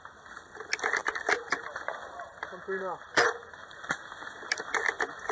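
Airsoft guns firing: irregular sharp snaps, a quick string of shots about half a second in, one louder shot partway through, and another scattered string near the end.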